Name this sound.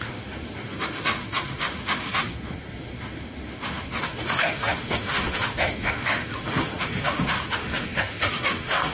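dog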